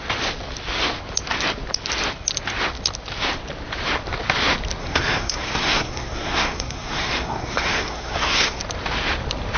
Binga, Zimbabwe - Walking sound through the bush...
… part of my daily walk through the bush, from Binga Centre, passed Binga High, up to Zubo office...
(...still testing the H2N, we got for the women…. Well, for soundscape recordings at least, a handle of sorts will be advisable…)